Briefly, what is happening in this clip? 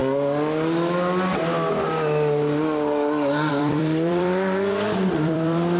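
Rally cars at full throttle on a tarmac stage, one after another, each engine note climbing and dropping back at every gear change, with tyres squealing through the corners.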